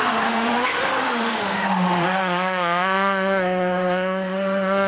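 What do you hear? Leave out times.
Renault Clio rally car engine at speed on a rally stage: a faint, steady engine note from far off.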